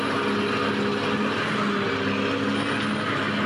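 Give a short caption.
Caterpillar D6R XL crawler bulldozer's diesel engine running hard and steady as it works.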